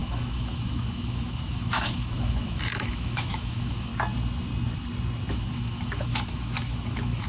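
Light metal clinks and taps of swing chains and hanger hooks being handled, scattered irregularly, over a low steady hum.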